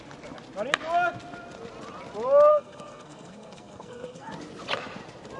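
Shouts and calls of players and coaches during a field hockey match, the loudest a single drawn-out shout about midway. There are two sharp clacks of stick on ball, about half a second in and about four and a half seconds in.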